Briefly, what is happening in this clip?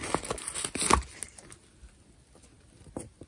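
Paper stickers being peeled off their backing sheets and pressed down onto card, with papery crackling and rustling and short light taps, in irregular bursts with pauses between.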